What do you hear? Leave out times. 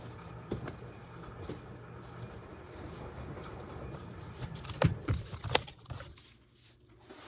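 Steady low machine hum with a few sharp knocks and clatters of handling, one loud click early and a cluster of knocks later.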